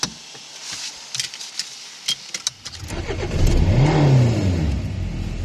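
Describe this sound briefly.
Car ignition: a few sharp clicks of the key at the ignition.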